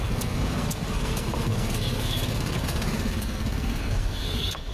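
A motor vehicle engine running close by, a low, steady, pulsing rumble, with a few sharp clicks scattered through it.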